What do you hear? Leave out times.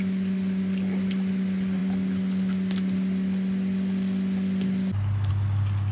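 A man chewing and biting roti John close to the microphone, with many small wet clicks and smacks. A steady low hum runs underneath.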